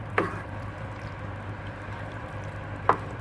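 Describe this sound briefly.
A wooden spoon stirring a thick, creamy shredded-chicken filling in a pan: wet, squishy stirring with a few sharp knocks of the spoon against the pan, over a steady low hum.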